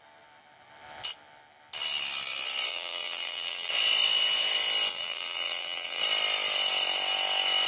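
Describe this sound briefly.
Small DC motor salvaged from a laser disc player, driving a homemade mini grinder's thin cutting disc, running with a steady high-pitched whine.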